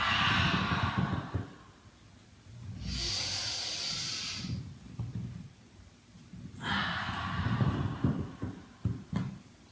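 A woman's deep, full breaths during a Pilates stretch: three long, audible breaths a few seconds apart, followed by her voice beginning to speak near the end.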